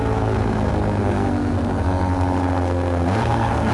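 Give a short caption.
1996 Arctic Cat ZR 600 snowmobile's two-stroke twin engine under way, loud and close. Its note falls off slowly as the sled slows.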